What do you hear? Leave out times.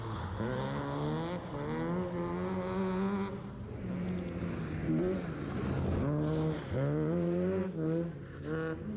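A competition car's engine revving hard, its pitch climbing and falling back again and again as the driver works the throttle and gears around a cone course.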